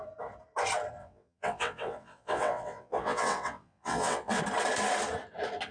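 Sheet-metal parts of a folding charcoal BBQ grill clattering and scraping as they are opened out and set in place: a run of clanks and rattles with a longer scrape near the middle, broken by several abrupt silent gaps.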